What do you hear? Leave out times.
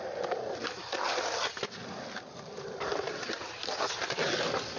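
Skateboard wheels rolling on concrete, broken by repeated sharp clacks as the boards are popped and land.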